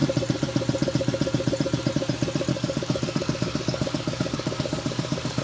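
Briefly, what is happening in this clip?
Champion 80-gallon two-stage air compressor running: its R15 reciprocating pump, belt-driven by a 3 hp single-phase electric motor, pumps with a fast, even pulsing, building pressure in the tank while the gauge still reads low.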